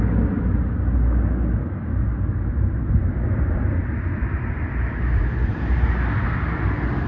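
C-130 Hercules four-engine turboprop flying over in formation with smaller propeller planes: a steady low drone that eases off after the planes pass overhead and builds again about five and a half seconds in.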